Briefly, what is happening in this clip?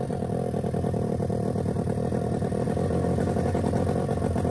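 Kawasaki 550cc two-stroke boat engine running under way at speed, heard close up from on board.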